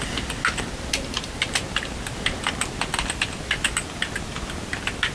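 Typing on a computer keyboard: a quick, irregular run of faint key clicks as an email address is typed in.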